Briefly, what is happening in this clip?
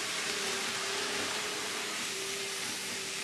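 N scale model locomotives running around a test loop: a steady whirring hiss from their small motors and wheels on the rails, with a hum that swells and fades a few times as they circle.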